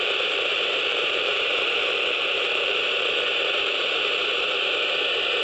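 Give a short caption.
A President McKinley CB radio on channel 19 receiving a reply to a radio check.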